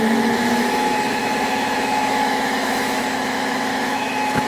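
Longer Ray5 20W laser engraver at work: its stepper motors whine steadily as the laser head traces a cut, over the hum of the module's cooling fan. The motor tone stops with a faint click near the end.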